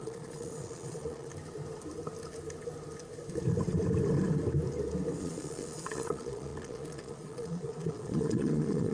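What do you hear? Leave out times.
A scuba diver breathing through a regulator underwater.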